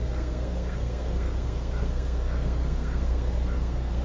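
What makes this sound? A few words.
bird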